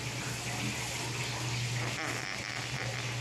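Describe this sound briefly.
Steady kitchen background noise: a low hum with running water.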